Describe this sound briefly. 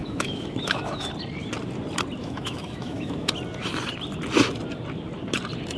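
Close-up mouth sounds of people chewing and smacking on soft steamed buns, many short wet clicks, with farm fowl calling now and then in the background.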